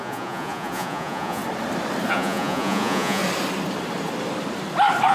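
A dog barking twice in quick succession near the end, over a rushing background noise that swells and fades in the middle.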